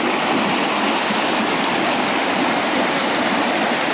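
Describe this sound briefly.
Rushing stream water running over rocks, a steady noise.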